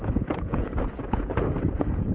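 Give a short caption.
Mountain bike riding down a rough trail: continuous rumble and irregular rattling and knocking of the bike over the ground, with wind buffeting on the camera microphone.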